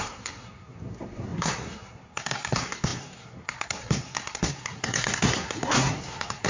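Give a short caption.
Blank gunfire from rifles and machine guns.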